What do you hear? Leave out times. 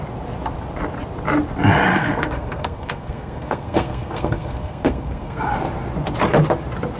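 Screws being worked out of a scooter's plastic body panels by hand: irregular light clicks, taps and knocks of tool, screws and plastic.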